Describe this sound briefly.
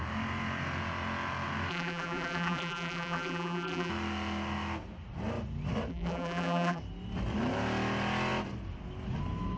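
Mega trucks' engines revving hard on big mud tires, the pitch rising and falling again and again over several runs cut one after another.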